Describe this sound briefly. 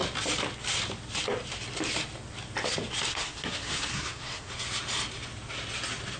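Cardstock being folded and creased by hand along its score lines: faint rustling and crackling.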